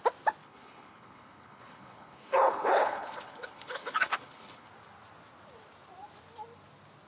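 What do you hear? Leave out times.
Chicken clucking.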